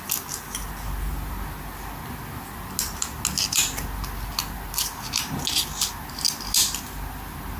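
Sharp plastic clicks of a multi-colour ballpoint pen's slider buttons being pushed down and snapped back, a dozen or so irregular clicks starting about two and a half seconds in.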